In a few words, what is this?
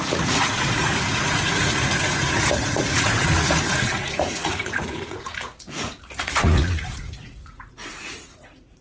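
bath water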